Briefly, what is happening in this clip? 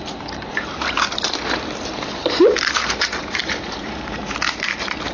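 Crisp fuchka (pani puri) shells being cracked open and crunched as two people eat them quickly at once: a dense, irregular crackling and chewing.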